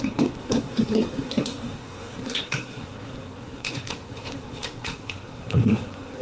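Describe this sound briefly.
A run of light clicks and ticks as a precision screwdriver with a magnetic bit tightens the screws on a metal circuit-board holder, thinning out to scattered ticks.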